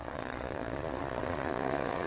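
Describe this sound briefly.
Police helicopter flying low overhead.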